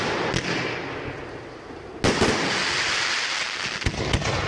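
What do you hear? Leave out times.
Aerial firework shells bursting one after another.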